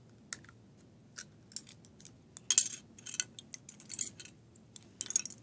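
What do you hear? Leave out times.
Plastic Lego bricks clicking and clattering as they are handled and pressed together: irregular sharp clicks, some in quick clusters, over a steady low hum.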